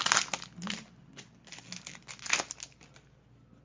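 Plastic wrapper of a 1991 Stadium Club baseball card pack crinkling and tearing as it is opened by hand, densest in the first second, then a few scattered crackles that die away.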